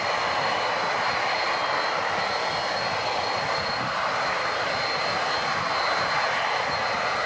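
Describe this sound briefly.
Boeing 747-400's four turbofan engines running at taxi power as the jet rolls by: a steady, even jet noise with a thin, steady high whine on top.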